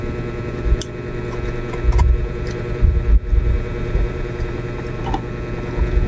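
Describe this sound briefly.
A steady mechanical hum runs throughout.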